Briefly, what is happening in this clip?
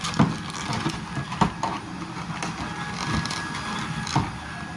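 Cardboard Funko Pop box and its plastic packaging being handled close to the microphone: irregular rustling, crinkling and small knocks.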